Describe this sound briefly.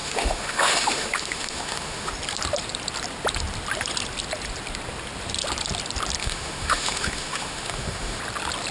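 Kayak paddle dipping into calm water.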